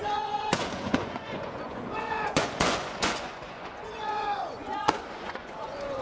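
Black-powder musket shots: a ragged series of sharp cracks, bunched between about two and a half and three and a half seconds in, with single shots before and near the end.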